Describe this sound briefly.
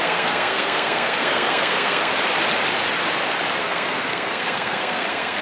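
Floodwater rushing across a road.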